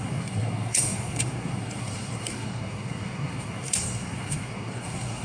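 Three short, sharp clicks, the loudest about half a second in and another about three seconds later, with a few fainter ticks, from hands working small sticks and tinder at a fire lay over faint forest background.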